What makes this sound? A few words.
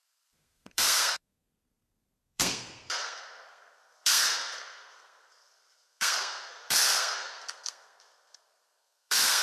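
rifle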